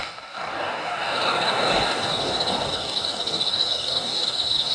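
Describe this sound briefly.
Aerial firework shells bursting in the distance.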